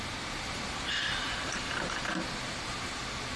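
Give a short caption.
Scattered light clicks and taps of small bolts and washers being handled.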